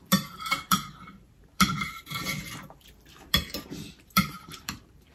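Spoons clinking and scraping against porcelain bowls while eating, about six light, irregular clinks, some with a short ring.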